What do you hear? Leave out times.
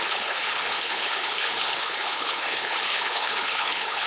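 Steady rushing water, an even hiss without low rumble.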